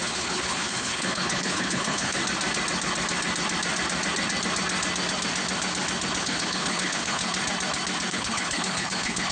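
Paper bag making machine running, a steady mechanical hum with rapid, evenly spaced clicking of its moving parts that starts about half a second in.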